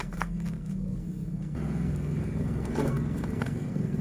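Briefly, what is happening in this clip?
Hands mixing flour-dusted raw prawns in a plastic tub.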